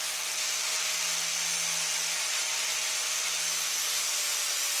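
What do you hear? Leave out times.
Angle grinder with a sanding disc running steadily while sanding a back-angle into the coped end of a piece of trim: a steady motor whine under a loud, even sanding hiss.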